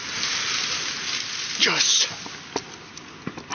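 Rustling of clothing and gear in a tree stand while the camera is swung round, with a short breathy whisper about halfway in and a few light clicks and knocks near the end.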